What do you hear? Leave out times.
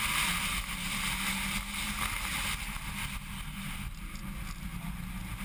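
Mitsubishi Lancer Evo X's turbocharged 2.0-litre four-cylinder driven hard, revs rising and falling again and again through a tight cone course.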